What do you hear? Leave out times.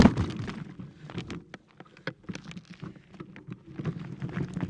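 Handling noise on a handheld camera's microphone while it is carried.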